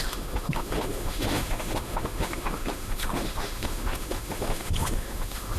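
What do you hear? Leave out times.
Close-up mouth sounds of a man chewing a mouthful of rice with fried river fish and vegetables, eaten by hand, with many small clicks throughout.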